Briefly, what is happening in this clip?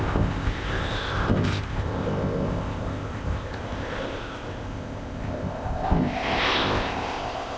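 Road traffic on a busy multi-lane road.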